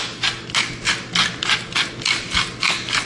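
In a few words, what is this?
pepper mill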